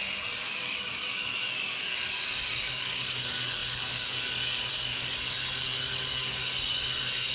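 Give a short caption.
Corded angle grinder cutting through a steel wheel stud: a continuous grinding hiss over the motor's whine.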